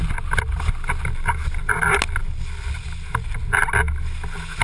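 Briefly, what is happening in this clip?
Windsurf board sailing at speed, heard from an action camera on the boom.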